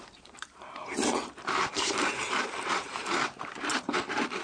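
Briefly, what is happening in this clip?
Close-miked chewing of Oreo O's cereal in milk: loud, dense crunching, the cereal still crisp.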